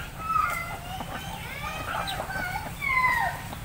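A flock of chickens calling while they feed: many short, sliding chirps and clucks overlapping, with one louder falling call about three seconds in.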